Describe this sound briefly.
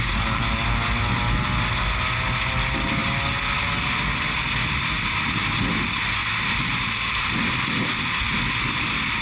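Race car at speed: engine running hard under a loud, steady low rumble of road and wind noise on the camera microphone.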